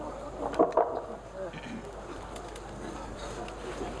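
Indistinct voices murmuring in a hall, with two light knocks about a second in.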